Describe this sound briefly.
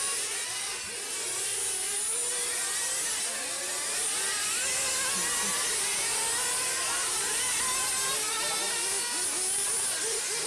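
Several 1/8-scale nitro RC GT cars' small two-stroke glow-fuel engines running at high revs on track. Their overlapping pitches keep rising and falling as the cars accelerate and lift for corners.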